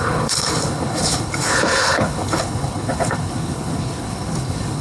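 Small plastic model-kit parts handled and pressed together between the fingers: a sharp click about half a second in, a short rustle near two seconds, then a few faint ticks.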